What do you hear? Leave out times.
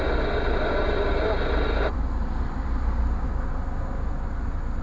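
Car engine idling, a steady low rumble inside the cabin, with indistinct voices talking over it for much of the time.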